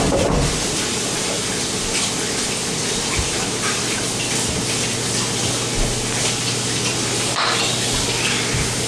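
Sliced zucchini and red bell pepper sizzling in hot oil in a skillet, a steady hiss with a few short knocks and clicks, the sharpest about seven seconds in.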